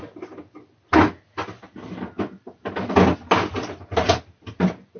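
Plastic paint bottles knocking and clattering as they are rummaged through and picked out: a knock at the start and another about a second in, then a quicker run of knocks.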